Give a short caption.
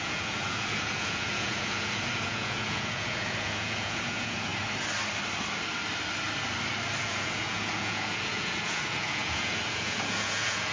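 Olive oil mill machinery running: a loud, steady mechanical noise with a low hum underneath.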